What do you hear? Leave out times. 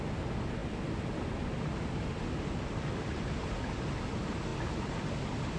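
Steady rushing of a waterfall.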